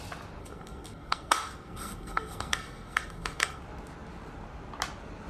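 A plastic straw and the sealed plastic cup of a tapioca milk tea being handled, with a run of sharp plastic clicks and crinkles, the loudest about one and a half seconds in, as the straw is pushed into the cup.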